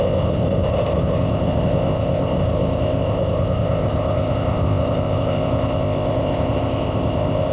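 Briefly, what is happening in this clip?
2012 Harley-Davidson Fat Boy Lo's V-twin engine running steadily under way at road speed, recorded from a camera on the bike. The engine note rises and falls slightly a couple of times.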